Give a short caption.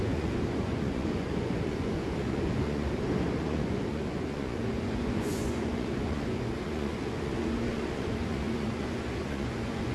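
R68 subway car standing at the platform with its onboard equipment running: a steady mechanical hum and rush of air.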